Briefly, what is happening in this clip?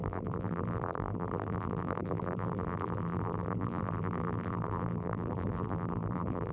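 Strong wind buffeting the microphone in a steady low rush, mixed with the hiss and slap of a windsurf board skimming fast over choppy water.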